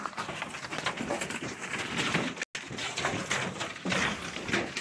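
Commotion in a small boat as an alligator lunges aboard: dense knocking, scuffling and handling noise from a jostled phone. The sound cuts out for an instant twice.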